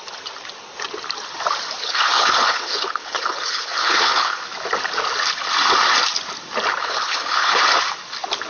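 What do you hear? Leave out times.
Plastic bucket bailing muddy water out of a shallow ditch.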